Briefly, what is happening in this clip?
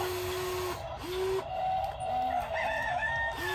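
Electric motors of a remote-control toy excavator whining in short stop-start runs as it drives and works its arm.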